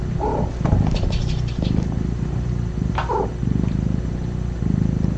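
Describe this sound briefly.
Domestic cat purring, faint, in a low rise-and-fall rhythm.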